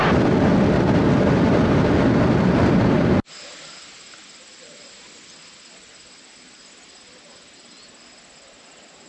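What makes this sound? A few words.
road noise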